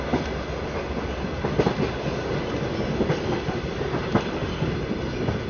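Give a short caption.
A moving train, with a continuous rumble and the clatter of its wheels over the rails.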